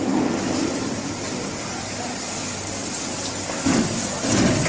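Steady hissing factory noise from an EVA shoe-sole hot and cold moulding machine line running, with a faint high whistle over it and a few louder clatters about three and a half seconds in.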